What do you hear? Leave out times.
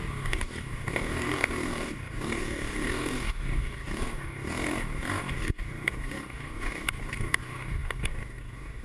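Single-cylinder four-stroke pit bike engine revving up and falling back again and again as it is ridden hard over a bumpy dirt trail, with the bike's chassis rattling and clattering over the bumps and a steady rush of wind noise.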